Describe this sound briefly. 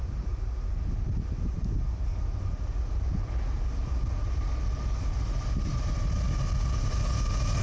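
CSX intermodal freight train approaching and passing close by.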